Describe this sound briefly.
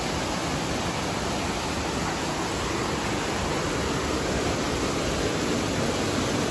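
Water rushing down a rocky waterfall cascade.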